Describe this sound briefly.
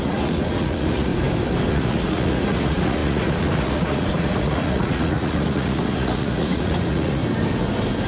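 Freight train of coal hopper cars rolling past: a steady rumble and clickety-clack of steel wheels over the rail joints, with faint high wheel squeal.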